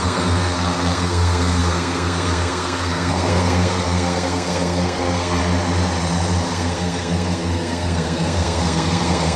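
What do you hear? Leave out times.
The LIFT Hexa electric VTOL aircraft's 18 electric motors and propellers running steadily as it hovers.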